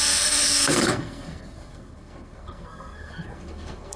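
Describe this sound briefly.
Yellow cordless drill driving screws into a wooden coop frame.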